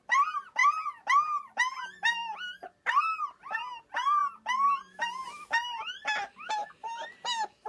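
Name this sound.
puppy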